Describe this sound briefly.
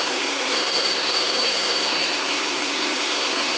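Vacuum cleaner motor winding down, a short silence.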